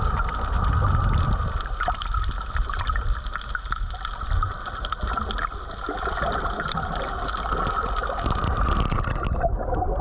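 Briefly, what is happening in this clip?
Underwater sound picked up by a camera in the water.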